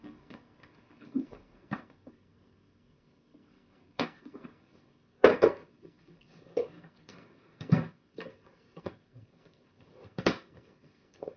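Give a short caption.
Hard plastic parts of a Numatic Hetty HET160 compact vacuum cleaner knocking and clicking as they are fitted together: the filter set into the tub and the motor head seated on top. The sound is a string of separate sharp knocks.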